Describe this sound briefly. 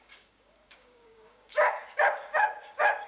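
Caged dogs barking in repeated volleys of quick barks, with pauses between volleys.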